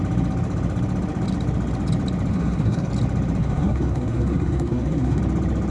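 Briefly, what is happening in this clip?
Small excavator's diesel engine running steadily under load.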